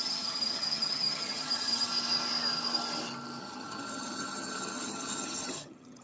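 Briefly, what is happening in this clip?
Hydmech metal-cutting bandsaw cutting metal bar stock under flood coolant.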